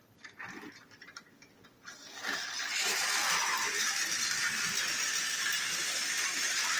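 Battery-powered toy train engines running along plastic track: a steady mechanical rattling whir of small motors and gears that starts about two seconds in, after a few faint clicks.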